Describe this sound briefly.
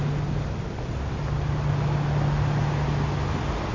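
Ocean surf washing in and out.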